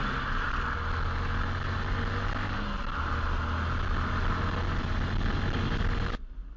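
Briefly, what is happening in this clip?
Motorcycle being ridden on the road: its engine runs under heavy wind noise on the rider's camera microphone.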